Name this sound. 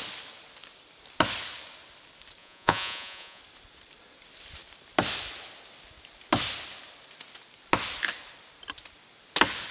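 axe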